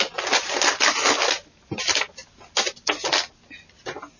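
Crinkly snack packaging being handled as a snack box is unpacked: a dense rustling for about the first second and a half, then several short separate crinkles.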